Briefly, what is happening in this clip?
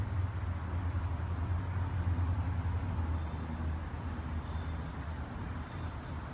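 A tow truck drives along with a car on its wheel-lift, its engine and road noise making a steady low rumble.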